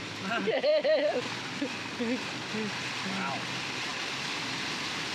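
A vehicle ploughing through deep floodwater, its tyres throwing up spray that rushes and splashes against the body, a steady rushing noise that swells a little toward the end, heard from inside the vehicle.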